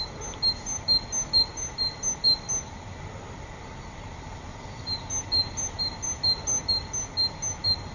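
A small songbird singing faintly: a quick two-note phrase, high then lower, repeated about three times half a second in two bouts with a pause of about two seconds between them.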